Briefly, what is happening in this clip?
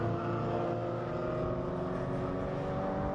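Race car engines accelerating on a circuit, their pitch rising in two long pulls as cars come through the bend and down the straight, over a steady low hum.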